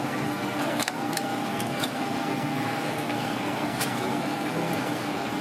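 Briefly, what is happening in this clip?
Steady kitchen background hum and hiss, with a few light clicks and scrapes of a kitchen knife against the fish and plastic cutting board as the fish is cut up.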